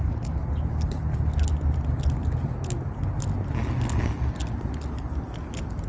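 Footsteps on a paved path: irregular sharp clicks and scuffs, with a brief scuff about four seconds in, over a low steady rumble.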